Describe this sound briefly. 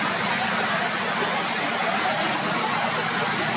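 Steady vehicle engine noise.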